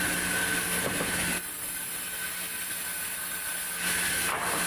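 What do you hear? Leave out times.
Sawmill band saw running with a steady whine, cutting lengthwise through large wooden planks in repeated passes, with several short, quieter spells between cuts.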